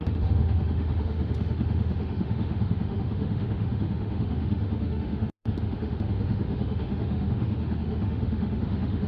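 Steady rumble of a moving train heard from inside the carriage, starting just under half a second in and cutting out for an instant about five and a half seconds in.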